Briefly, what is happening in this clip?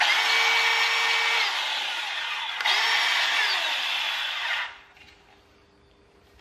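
DeWalt DCS371 cordless band saw running with no load.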